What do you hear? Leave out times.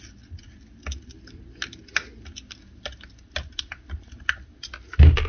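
A Milwaukee M18 brushless angle grinder being taken apart by hand: faint screwdriver clicks.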